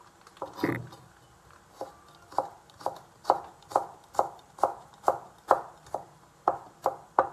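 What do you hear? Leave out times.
Kitchen knife chopping a carrot on a cutting board.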